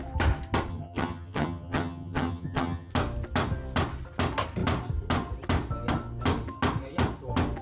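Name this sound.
knocking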